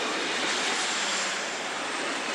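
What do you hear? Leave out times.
SAR Bluebird diesel railcar pulling past close by, its running and the wheels on the rails making a loud, steady noise that swells as it comes alongside.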